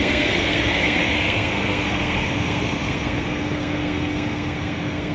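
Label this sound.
train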